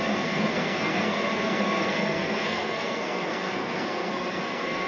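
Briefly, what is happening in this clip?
Cam grinder running steadily, a constant hum with a faint steady whine from the spinning grinding wheel and its drive. The wheel is turning without cutting while the lobe is measured heel to toe.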